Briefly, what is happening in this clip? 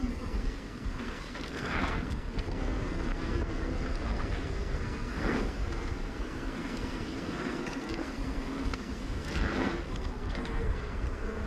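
Mountain bike rolling fast down a packed-gravel flow trail.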